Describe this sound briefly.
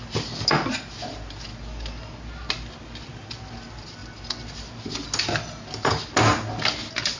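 Scissors, a paper pattern and fabric being handled as the pattern is laid on cloth and cut: scattered soft rustles and sharp clicks.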